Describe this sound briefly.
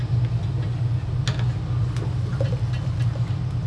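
A steady low hum, with a few light clicks and knocks of a utensil against a cooking pot as the tomato sauce and chicken base are worked in.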